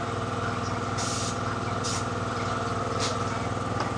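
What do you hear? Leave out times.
Cabinet-type shop air compressor running with a steady hum.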